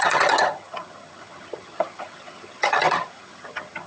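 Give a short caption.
Wood chisel paring red oak by hand.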